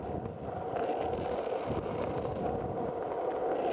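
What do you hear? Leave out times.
Freebord wheels rolling fast on rough asphalt, a steady roar that lasts throughout, with wind buffeting the microphone.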